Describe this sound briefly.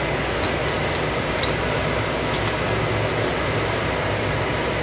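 Steady rumble of idling trucks at a diesel fuel island.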